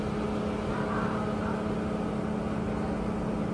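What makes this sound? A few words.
car engine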